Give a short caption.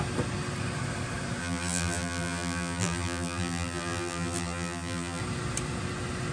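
Steady low motor hum carrying one constant pitched tone, such as a kitchen exhaust fan running over the stove.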